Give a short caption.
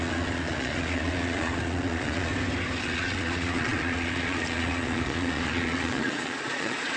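Amtrak passenger train passing: its GE Genesis diesel locomotives give a steady low rumble, and the double-deck Superliner cars roll by with wheel clatter over the rails.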